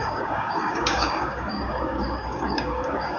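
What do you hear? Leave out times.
Coloured paper being folded and handled, with three sharp light clicks over a steady low room hum.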